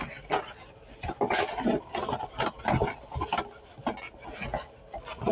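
Paper Statis-Pro Baseball player cards being handled: a fanned stack rustling, flicking and tapping as it is leafed through and set down in the cardboard game box, in short irregular rustles and taps.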